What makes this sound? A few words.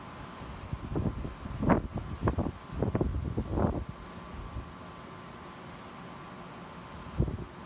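wind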